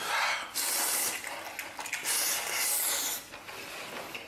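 A person slurping noodles, several drawn-out wet slurps in quick succession.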